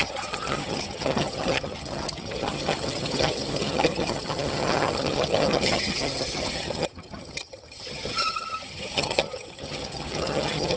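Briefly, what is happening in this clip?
Wind rushing over a camera microphone carried by a cyclocross bike or its rider at race speed, with tyre rumble and frequent knocks and rattles of the bike jolting over rough ground.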